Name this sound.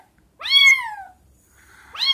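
kitten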